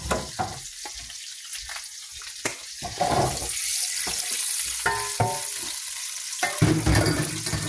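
Hot fat sizzling steadily under a run of knocks and clatter as raw potato cubes are shaken out of a pan into a deep fryer's wire basket, with the heaviest tumble of potatoes against the metal basket near the end.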